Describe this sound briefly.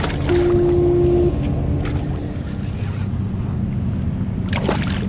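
Steady low rumble of wind and water around a kayak on open water.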